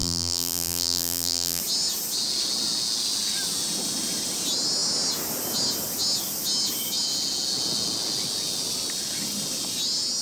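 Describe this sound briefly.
Night insects trilling in a dense, high-pitched chorus.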